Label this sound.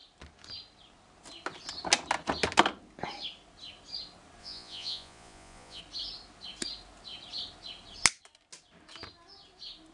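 bird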